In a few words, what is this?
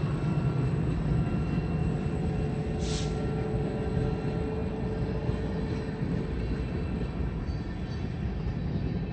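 freight train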